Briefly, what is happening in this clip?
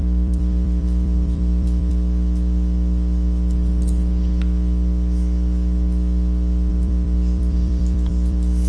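Steady electrical mains hum, a low buzzing drone that does not change, with a few faint small clicks scattered through it.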